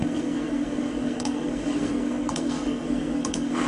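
A few faint computer-mouse clicks: a single click, then two quick double-clicks, over a steady low hum.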